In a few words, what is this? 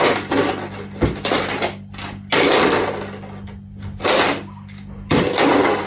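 plastic bottle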